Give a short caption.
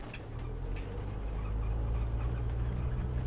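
Motorhome driving slowly on a rough lane.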